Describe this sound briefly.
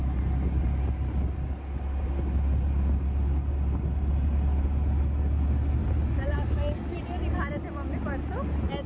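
Steady low rumble of wind on the microphone and the running of a moving auto-rickshaw, heard from inside its open passenger cabin. Voices come and go over it.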